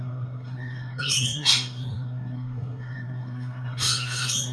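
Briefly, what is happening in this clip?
Lorikeets giving short, shrill screeching calls again and again.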